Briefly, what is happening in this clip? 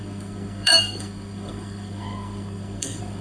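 A metal fork clinking against a glass bowl: a scattering of sharp taps.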